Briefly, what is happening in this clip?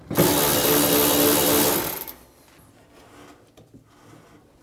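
Cordless power tool spinning a nut off a firewall stud in two bursts.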